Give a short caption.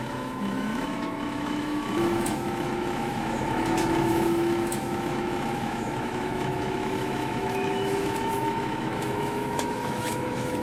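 Electric train's traction motors and inverter whining inside the passenger car as the train gathers speed.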